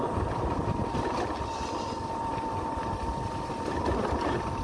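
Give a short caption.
A vehicle engine running while driving, holding a steady whining note over a rough low rumble.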